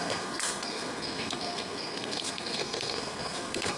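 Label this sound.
handling noise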